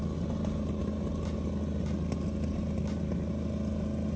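Shelby Cobra roadster's V8 engine running loudly at a steady, slightly raised speed as the car rolls slowly away.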